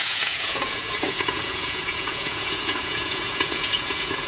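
Salmon steaks frying in olive oil and butter in a frying pan, sizzling steadily with scattered small pops.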